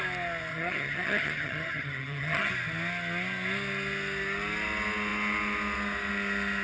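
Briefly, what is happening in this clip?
Snowmobile engine running under changing throttle while riding on snow, its pitch rising and falling again and again, with a steady rush of track and snow noise beneath it.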